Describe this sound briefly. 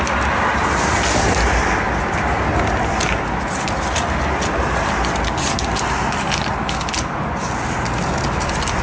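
Handling sounds from a drawing desk: paper rustling and crinkling, with scattered small clicks and scrapes as art supplies are picked up and moved, over a steady low hum.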